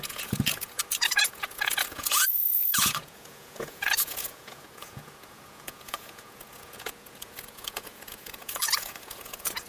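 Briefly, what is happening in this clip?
Utility knife blade scraping and cutting into a foam wing, with scattered scratches, small clicks and handling noises, faint and irregular.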